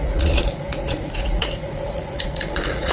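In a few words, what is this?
silicone mold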